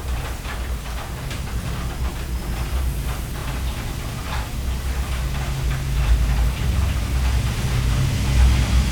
Cardener Street, Barcelona, España - Morning rain
Morning rain recorded with binaural mics stuck into a window.